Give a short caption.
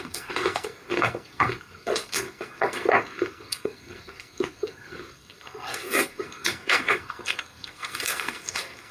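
Close-up eating sounds: crunchy biting and chewing of batter-fried food such as a large fried seaweed roll, with irregular crackles, and chopsticks and a spoon clinking against ceramic bowls.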